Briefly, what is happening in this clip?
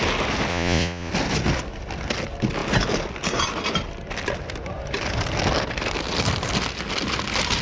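Dense, continuous clatter and rustle of mixed goods being pushed around and handled in a thrift-outlet bin, many small knocks and clinks running together, with faint voices behind.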